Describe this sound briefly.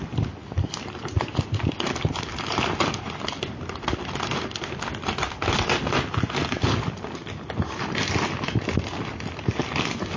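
A thin plastic courier mailer bag crinkling and rustling as it is handled, snipped with scissors and pulled open, with occasional sharp clicks.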